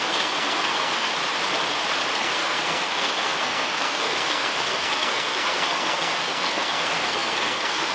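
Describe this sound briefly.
Small waterfall pouring over rock into a pool: a steady, even rush of falling and splashing water.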